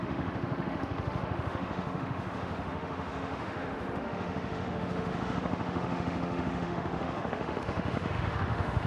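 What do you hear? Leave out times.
Turbine helicopters in flight: a steady engine hum and rotor noise.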